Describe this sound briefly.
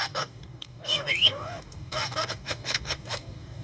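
Alexandrine parakeet calling.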